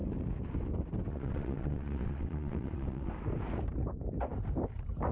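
Wind buffeting the microphone while riding an electric unicycle fast down a dirt trail, a steady low rumble. From about three and a half seconds in, a run of sharp scrapes and knocks as the tyre slides through loose dirt in a berm, throwing up dust.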